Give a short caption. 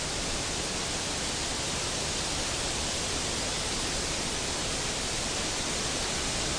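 Wind blowing through tall meadow grass and tree leaves.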